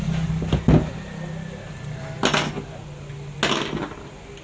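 Tools and metal parts being set down and knocked on a workbench: three sharp clattering knocks about one, two and a half, and nearly four seconds in, over a low steady hum.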